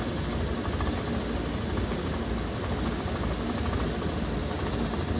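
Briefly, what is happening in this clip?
Wooden treadle spinning wheel running, a steady low whirring rumble with faint light ticking, as Angora rabbit fur is spun into yarn.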